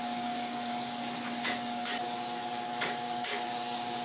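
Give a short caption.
A spray gun on a hose hisses steadily over a machine hum.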